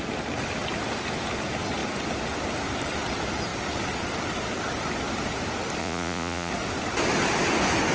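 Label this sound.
water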